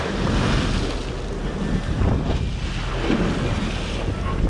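Wind noise on the microphone over sea water churning and splashing along a boat's hull.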